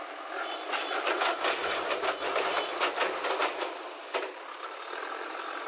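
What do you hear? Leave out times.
JCB 3DX backhoe loader's diesel engine working under load as its front bucket scrapes through soil and broken-brick rubble.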